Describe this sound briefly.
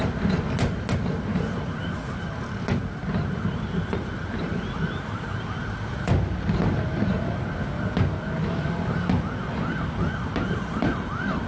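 Fireworks going off in a steady string of sharp bangs over a low hum of city traffic.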